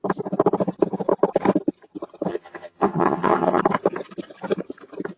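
Spoon beating thick wheat-flour batter in a stainless steel bowl: fast, rhythmic wet squelching and clinks against the steel, in two spells with a short pause around the middle.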